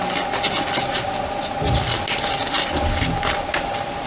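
Stacks of game cards being handled and sorted by hand: faint rustles and light clicks of card edges, with one sharp click about two seconds in and a smaller one near the end. A faint steady hum runs underneath.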